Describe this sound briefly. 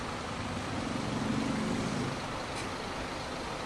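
Steady city traffic noise.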